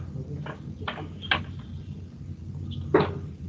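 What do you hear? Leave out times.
Scattered faint clicks and short knocks over a low steady hum.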